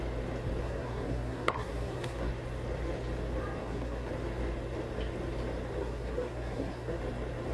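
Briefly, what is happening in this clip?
A steady background hum runs throughout.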